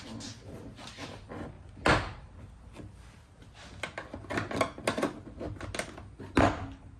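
Plastic pressure clips of a door trim panel popping loose as the panel is pried off the door with a plastic trim tool. There are two loud sharp snaps, about two seconds in and near the end, with smaller clicks and scrapes of the plastic panel between them.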